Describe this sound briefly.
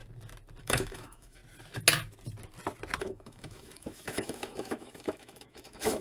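Cardboard action-figure box being opened by hand: scattered taps, scrapes and rustles of the cardboard and plastic tray.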